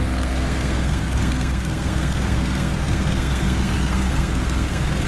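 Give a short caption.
Piston fighter plane's engine running steadily in cruise flight, heard from inside the cockpit, with a steady rush of slipstream noise over it.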